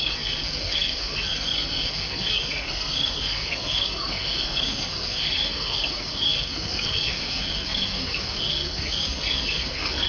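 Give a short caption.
Insect chorus in grassland: a steady high-pitched drone with a regular, quick chirping laid over it, unchanging throughout.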